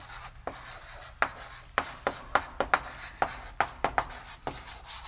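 Chalk writing on a blackboard: a faint run of short, irregular taps and scratches.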